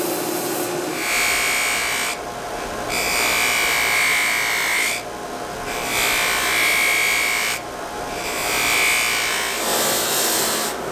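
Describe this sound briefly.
Belt grinder running.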